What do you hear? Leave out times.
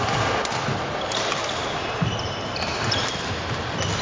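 Badminton rallies in a large reverberant hall: sharp racket strikes on the shuttlecock and short squeaks of court shoes on the wooden floor, over a background of indistinct chatter.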